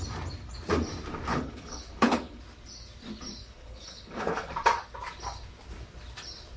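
Hard plastic knocks and clatter of cordless drill chargers being lifted off a metal toolbox, a handful of them, the sharpest about two and four and a half seconds in. A bird chirps steadily behind, about twice a second.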